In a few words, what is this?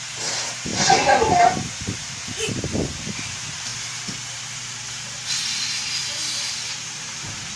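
dog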